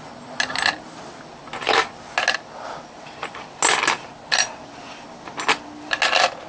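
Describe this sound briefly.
Scrap copper pipe fittings (elbows and couplings) dropped one by one onto a stainless-steel scale platform, clinking sharply against the steel and each other.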